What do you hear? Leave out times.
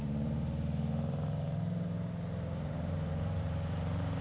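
Subaru Impreza WRX STI rally cars' turbocharged flat-four engines revving hard, the pitch swinging up and down as the cars spin their wheels and slide on snow.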